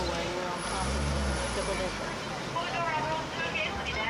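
Double-decker tour bus running, a steady engine rumble and road noise that swells briefly about a second in, with voices on board.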